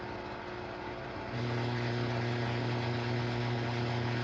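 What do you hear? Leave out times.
VLF receiver's loudspeaker giving a steady background hiss.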